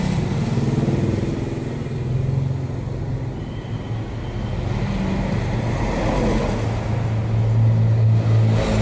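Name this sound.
road traffic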